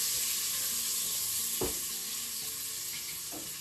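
Diced onions sizzling as they fry in an electric pressure cooker's pot while being stirred with a spatula. There is a sharp knock about two seconds in and a lighter one near the end.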